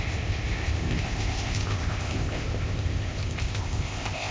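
Wind buffeting the microphone outdoors by the sea, a steady low rumble over an even hiss.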